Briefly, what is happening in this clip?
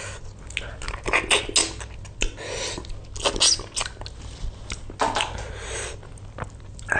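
A person eating curried prawns and rice by hand close to the microphone: wet chewing and smacking with crunchy bites.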